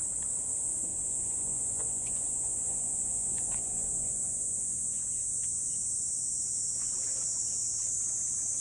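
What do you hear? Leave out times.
Insects buzzing in a steady, high-pitched chorus.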